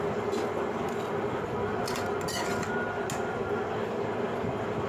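A ladle stirring soup in an open metal pressure cooker, with a few light metal clinks against the pot, over a steady rumbling hum.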